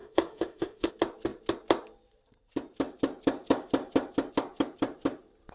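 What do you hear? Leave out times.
Hand ratchet clicking in several quick bursts of even, metallic clicks while the cylinder-head cover bolts are backed out.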